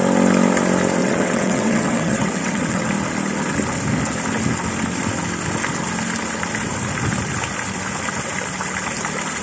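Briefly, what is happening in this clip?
Street ambience with road traffic.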